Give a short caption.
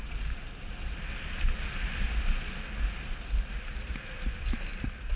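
Alpine coaster sled running down its steel rails: a continuous rattling rumble from the wheels on the track, with wind buffeting the microphone.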